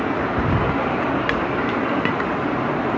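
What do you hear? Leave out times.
Knife cutting into a soft banana cake on a plate.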